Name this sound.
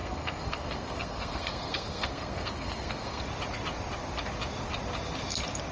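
display turntable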